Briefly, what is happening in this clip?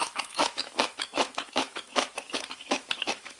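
Close-miked eating of instant ramyeon noodles in broth.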